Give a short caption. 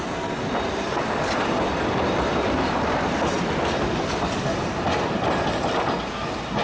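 Fukui Railway 770-series articulated tram running on street track, its wheels rumbling and clacking over the rails and points.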